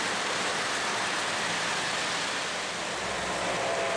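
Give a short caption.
O-gauge model train cars rolling close past on metal track: a steady, loud clatter of metal wheels on the rails.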